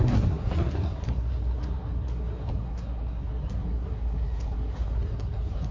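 Inside a moving bus: a steady low rumble of the engine and road, with scattered light clicks from the cabin.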